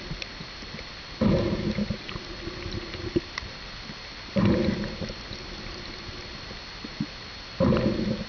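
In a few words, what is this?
bubbles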